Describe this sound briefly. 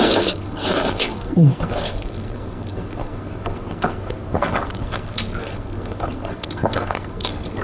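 Close-miked eating of chicken noodles.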